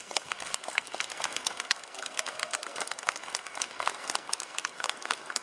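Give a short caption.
Audience applauding.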